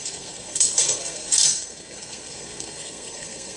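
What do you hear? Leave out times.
Meatballs sizzling steadily in the pot of a Ninja multicooker, with a dozen or so sharp clacks and scrapes of metal tongs against the pot as they are turned.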